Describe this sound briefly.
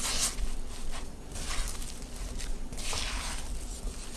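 Silicone spatula scraping and stirring crumbly lupin-flour dough in a glass bowl, in a run of repeated strokes.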